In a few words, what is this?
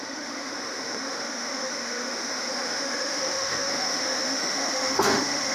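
honey extractor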